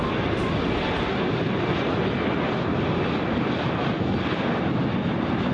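Four turbofan engines of a Boeing E-4B Nightwatch (747) running as the jet rolls along the runway: a loud, steady rush of engine noise that does not change.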